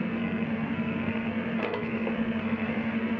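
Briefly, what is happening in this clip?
Komatsu WB140-2N backhoe loader's diesel engine running steadily while the backhoe boom is worked.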